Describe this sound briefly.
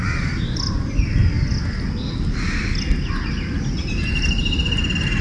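Birds calling outdoors.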